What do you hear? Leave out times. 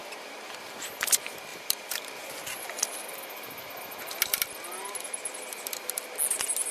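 Scattered sharp clicks and light clinks of hands handling wiring connectors, clips and cables on a Nissan Leaf electric drive unit.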